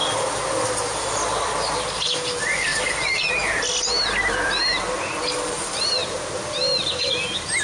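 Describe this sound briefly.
A flying insect, bee or fly, buzzing close by, its hum wavering in pitch.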